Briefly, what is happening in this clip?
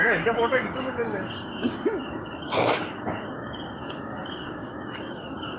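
Insects chirping steadily in repeated pulses at two high pitches.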